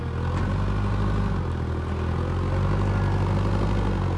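Forklift engine running steadily as the forklift drives forward carrying a heavy crate.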